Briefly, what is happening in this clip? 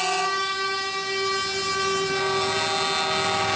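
Air horns on passing trucks sounding long, steady multi-tone chords, one sustained blast after another with short breaks between them.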